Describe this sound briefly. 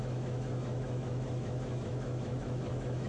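TEM2UM shunting locomotive's six-cylinder PD1M diesel engine running steadily under load-test power, a loud even low hum with no change in speed.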